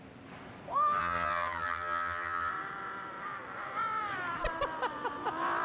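A man's long, high, wavering yell, held for about five seconds from about a second in, like a kung-fu cry. A few sharp knocks come near the end.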